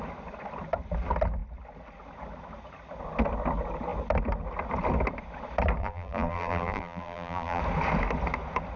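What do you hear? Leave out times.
Log flume water rushing and splashing along the trough under a riding log boat, swelling louder and quieter as the boat moves, with wind rumbling on the microphone and scattered sharp knocks.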